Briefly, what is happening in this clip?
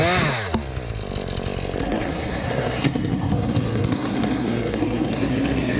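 Husqvarna two-stroke chainsaw running throughout, mostly held at high revs while cutting thin saplings and brush.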